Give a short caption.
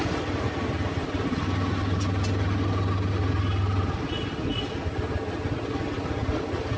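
Motorbike engine hum and road noise heard while riding through city street traffic.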